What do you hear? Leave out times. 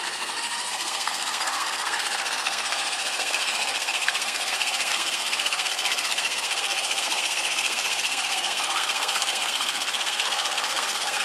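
1:24 scale model electric tram running along its garden track, giving a steady high whirring hiss from its wheels and drive with a few faint clicks. It grows louder as the tram passes close.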